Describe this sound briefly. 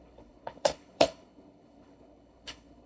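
Chewing crispy battered fried pork (guobaorou) close to the microphone.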